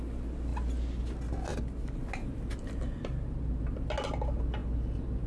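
Trading cards and a clear plastic card case being handled: faint, scattered light clicks and taps, with a brief cluster of them about four seconds in, over a low steady hum.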